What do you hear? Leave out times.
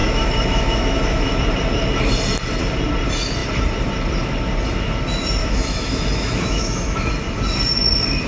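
Train of passenger coaches rolling past on curved track with a steady rumble.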